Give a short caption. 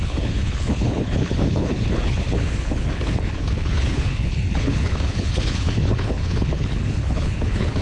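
Steady wind rush on the microphone of a mountain bike riding down a dry-leaf-covered dirt trail, with the tyres rolling over the leaves.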